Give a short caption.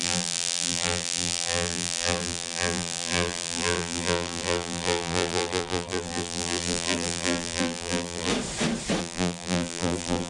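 Two steam locomotives double-heading, LMS 4F 0-6-0 No. 44422 and Jubilee 4-6-0 No. 5690 Leander, working a train past with a hiss of steam and their exhaust beats coming louder and quicker as they draw near.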